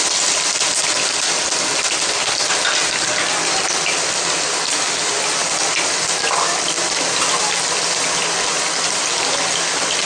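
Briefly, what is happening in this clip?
Sliced onions frying in hot oil in a kadhai.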